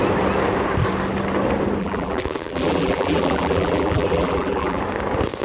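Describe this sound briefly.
Aerial fireworks shells bursting in rapid succession, with sharp bangs throughout.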